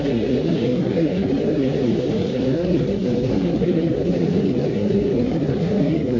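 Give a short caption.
Steady loud rush of wind and tyre road noise from a car driving at expressway speed.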